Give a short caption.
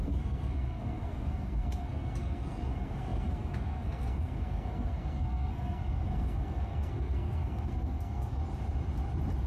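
Passenger train running between stations, heard from aboard: a steady rumble of wheels on the track with a faint hum over it.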